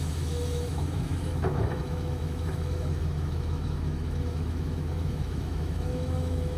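Matador ME210LC excavator's diesel engine running steadily under load while the bucket digs into a soil pile. A short whine comes about half a second in and again near the end, and there is a brief knock or scrape about one and a half seconds in.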